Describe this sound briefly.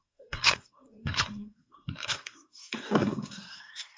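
Paper and cardstock being handled and pressed down on a work surface.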